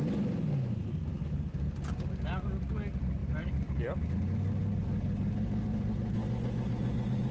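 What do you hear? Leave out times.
Twin-turbo Chevy S10 pickup engine heard from inside the cab, running steadily at cruise.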